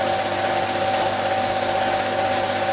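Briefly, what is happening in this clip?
Steady mechanical whirr with a constant hum of several held tones over an even hiss, unchanging throughout.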